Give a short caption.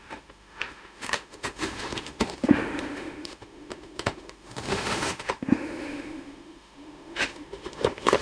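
A cardboard parcel being opened by hand: packing tape slit and torn, cardboard flaps handled with scattered clicks and scrapes.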